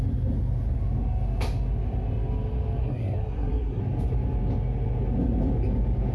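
Running noise of an SRT Red Line electric commuter train heard from inside the carriage: a steady low rumble with a faint steady whine over it. A single sharp click comes about one and a half seconds in.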